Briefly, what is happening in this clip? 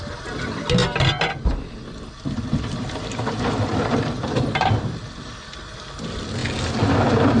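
Tap water running and splashing into a stainless-steel sink while dishes are washed by hand, with scattered knocks and clatter of a bowl and a plate against the sink.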